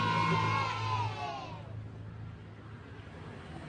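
A group of children cheering in one long held cry that falls away and fades out about two seconds in, followed by a quieter low steady hum.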